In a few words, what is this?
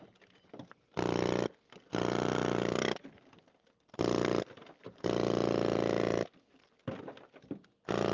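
air hammer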